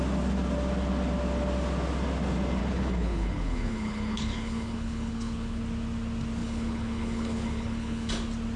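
Front-end loader engine running, then throttled back about three seconds in: its pitch falls and it settles into a steady idle.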